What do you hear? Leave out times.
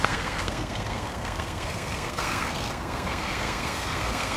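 Small plastic wheels of a child's scooter rolling down a paved slope.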